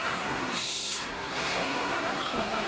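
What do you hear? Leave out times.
Electric hair clippers running steadily as they shave the fur on a cat's hind leg.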